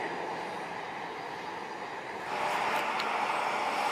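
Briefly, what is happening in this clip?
Boeing 787 jet engines running as the airliner moves along the runway, a steady rushing noise.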